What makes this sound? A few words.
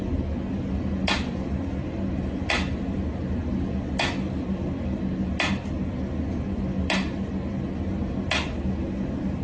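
metronome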